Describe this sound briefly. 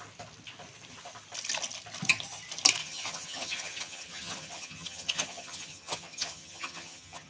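A hand mixing sliced bottle gourd with flour in a steel bowl.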